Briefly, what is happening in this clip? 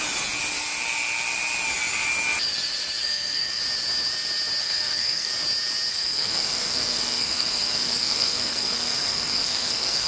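Small high-speed power tool spinning a bit against a brass shotgun shell head, with a steady high whine over a grinding hiss.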